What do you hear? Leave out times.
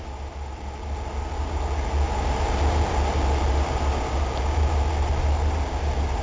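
Deep engine rumble of two diesel-electric locomotives pulling a train away into an underground tunnel, echoing off the station walls.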